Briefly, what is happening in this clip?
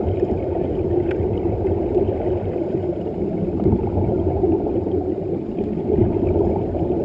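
Muffled, steady underwater rush and low hum, as heard from inside a waterproof camera housing, with nothing above a dull low register.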